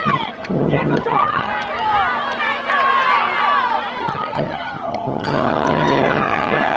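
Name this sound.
voices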